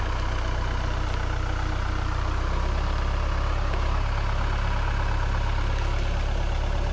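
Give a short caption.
Mahindra compact tractor's diesel engine running steadily while it works a log grapple.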